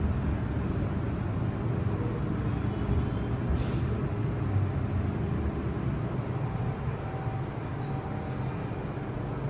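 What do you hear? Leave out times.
Metro train running with a steady low rumble, its motor whine falling slowly in pitch as it slows into the station.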